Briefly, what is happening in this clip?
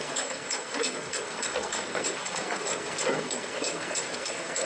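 Bullock-driven Persian wheel water lift turning.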